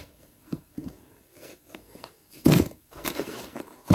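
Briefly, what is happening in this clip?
Sneakers being handled by hand: rustling and scuffing of shoe material, with a few sharp knocks as shoes are set down or bump each other.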